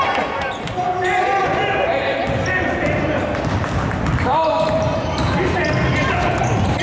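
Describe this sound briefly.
A basketball bouncing on a hardwood gym floor during play, with players and spectators calling out and shouting throughout.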